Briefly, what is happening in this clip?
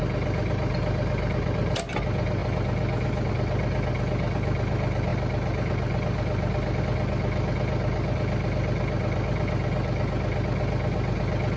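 Tractor engine idling steadily, with sharp metal clinks and knocks from the three-point hitch and top link being fitted to a sickle bar mower.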